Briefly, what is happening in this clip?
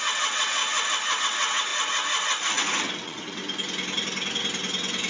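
John Deere 318 garden tractor's Onan flat-twin engine being cold-started after sitting three weeks.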